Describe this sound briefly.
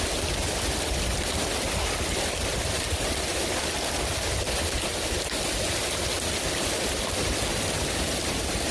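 Heavy thunderstorm rain pouring down steadily, a sudden hard downpour, with a low rumble underneath and occasional sharp ticks of drops striking close by.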